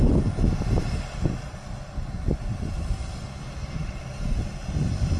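Diesel engine of a JCB tracked excavator running as it digs, heard from a distance as a low drone that swells and fades unevenly.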